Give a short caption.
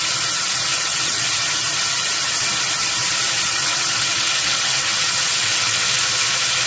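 Polypropylene baler-twine extrusion line running: a steady, even hiss with a hum of several steady tones from its motors and rollers underneath.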